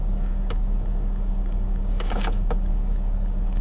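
Steady low hum of a running car, heard from inside the cabin. A light click comes about a second in, and a short rustle from a thick leather lifting belt being handled comes about halfway through.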